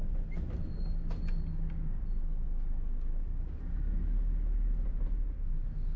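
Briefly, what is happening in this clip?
Double-decker bus on the move, heard from inside.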